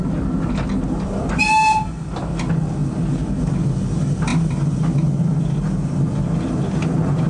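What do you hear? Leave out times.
Small replica 0-4-0 tank steam locomotive and its train running on narrow-gauge track: a steady low rumble with scattered clicks.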